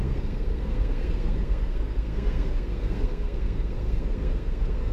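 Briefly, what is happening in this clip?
Cummins 4BT four-cylinder turbo-diesel in a Ford Ranger, heard from inside the cab as the truck is driven through the gears of its manual transmission.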